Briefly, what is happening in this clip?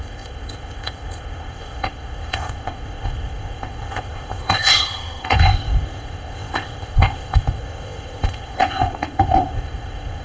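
Scattered metallic clinks, taps and knocks from a hub-motor wheel and hand tools being handled on a workbench, over a faint steady hiss.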